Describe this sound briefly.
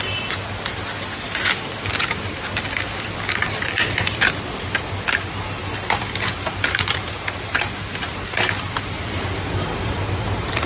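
Irregular light clicks and taps of small cardboard boxes and a plastic USB LED bulb being handled and plugged into a power strip's USB port, over a faint low hum.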